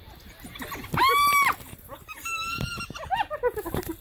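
African wild dogs and spotted hyenas calling in a scuffle: a loud high-pitched squeal about a second in, a second, shorter squeal just before three seconds, and rapid chattering calls near the end.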